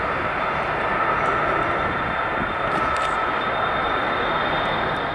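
Airbus A300-600 freighter's twin jet engines running at takeoff power: a steady rushing noise with a high, even fan whine. It drops away abruptly just before the end.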